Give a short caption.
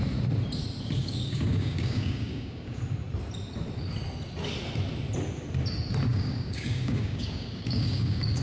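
Basketball game on a hardwood gym floor: sneakers squeaking in short high chirps, the ball bouncing and players' voices in the large hall.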